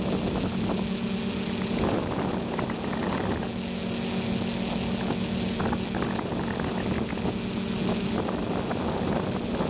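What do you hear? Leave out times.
Tricopter's three SunnySky 1400KV brushless motors and Graupner propellers buzzing steadily in flight, heard from the onboard camera.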